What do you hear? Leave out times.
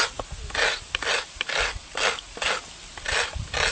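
A coconut half being grated by hand.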